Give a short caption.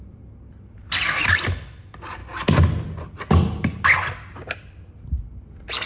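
A 3D-printed print-in-place collapsing drill sword, its nested twisted plastic blade segments sliding and clicking into the hilt as it is pushed closed. The sound comes in several short bursts of plastic scraping and clicking.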